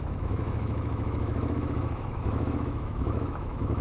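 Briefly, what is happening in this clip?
Motorcycle engine running steadily at low speed, a continuous low thrum.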